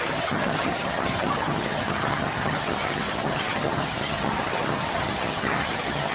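Heavy hail and rain pelting down on a lawn and its surroundings in a severe storm: a loud, unbroken rush of countless small impacts.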